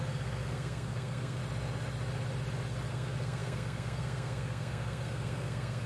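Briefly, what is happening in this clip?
Steady low engine drone with a constant hum that does not change in pitch or level.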